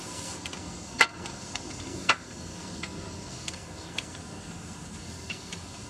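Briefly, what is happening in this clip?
Metal parts clicking as hands work inside the front of a GM LS V8 engine during a cam swap.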